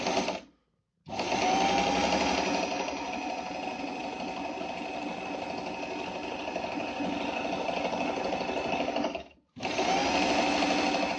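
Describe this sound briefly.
Pfaff 294 sewing machine stitching through fabric: a few faint ticks, two short bursts.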